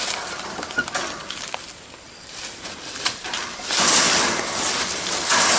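Wire rebar tie being worked around overlapping welded-wire livestock panels at a steel T-post: scattered small metal clicks and scraping, with two louder rustling scrapes about four and five and a half seconds in.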